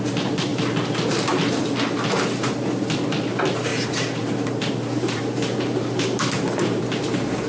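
Chalk on a chalkboard as words are written: short, irregular taps and scrapes, a few of them sharper, over a steady low hum.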